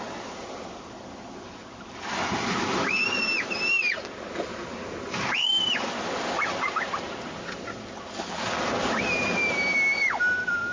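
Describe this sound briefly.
Small sea waves washing up onto a sandy beach.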